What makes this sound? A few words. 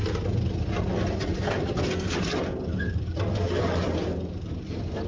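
tractor engine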